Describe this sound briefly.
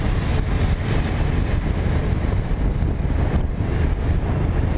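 Cruiser motorcycle engine running steadily at road speed under heavy wind rush on the bike-mounted camera's microphone.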